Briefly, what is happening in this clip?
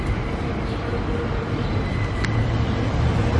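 Road traffic going by.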